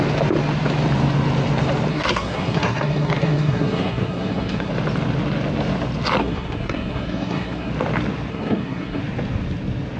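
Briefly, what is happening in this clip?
Lexus GX470's V8 engine running at low crawling revs as the SUV climbs a rocky trail, fading as it pulls away, with tyres crunching over rocks and stones clicking and knocking underneath.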